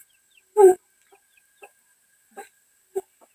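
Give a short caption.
A hen clucking: a few short, separate clucks.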